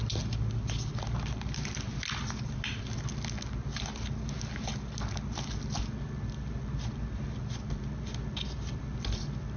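Homemade glitter glue slime being kneaded and squeezed by hand, giving off scattered, irregular sticky clicks and pops.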